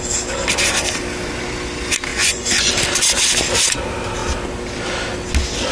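Scattered clicks, taps and rubbing of light handling, bunched together about two to three and a half seconds in, with a single knock near the end, over a faint steady hum.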